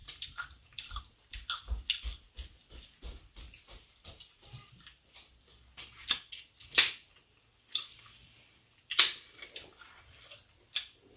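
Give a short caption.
Close-up eating sounds: wet chewing and lip smacks, with scattered small clicks and taps as roast chicken is pulled apart by hand.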